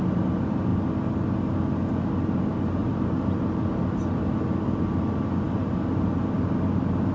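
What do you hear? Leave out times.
Car engine and tyre noise heard from inside the cabin while driving: a steady hum whose pitch shifts a few times as the speed changes.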